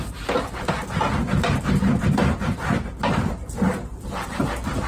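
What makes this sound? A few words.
cloth wiping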